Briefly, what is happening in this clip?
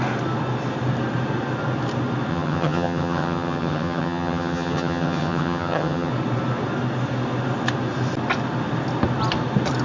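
A metal spoon and plastic cups clicking and tapping now and then as drinks are assembled on a counter, over a steady low hum of cafe equipment.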